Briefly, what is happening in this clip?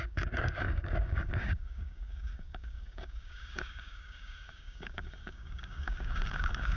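Skis sliding and scraping over snow with wind rumbling on the camera's microphone.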